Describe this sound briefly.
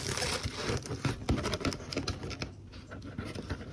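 Cardboard box being handled by hand: flaps rustling and scraping and the inner box sliding against the carton.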